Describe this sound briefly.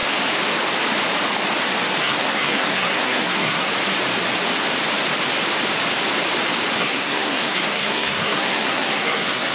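Uracher Wasserfall in full spate: a loud, steady rush of falling water, swollen by unusually high flow.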